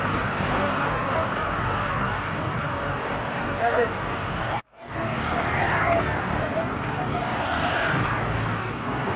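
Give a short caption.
Roadside traffic with motorcycle and truck engines running under the murmur of many people talking.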